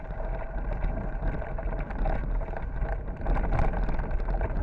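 Wind buffeting the microphone of a bicycle-mounted or handheld camera, with the rattle and knocks of a bicycle riding over a rough dirt and gravel track.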